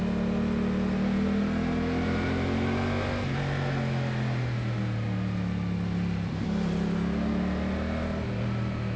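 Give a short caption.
Yamaha MT naked motorcycle's engine heard from the rider's seat, its revs rising and falling over and over as it accelerates out of bends and rolls off into the next.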